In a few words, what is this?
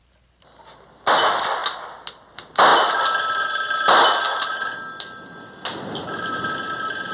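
telephone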